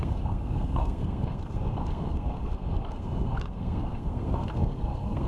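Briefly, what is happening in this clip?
Wind rushing over the microphone of a camera carried on a moving horse, with the horse's hoofbeats on the sand track underneath.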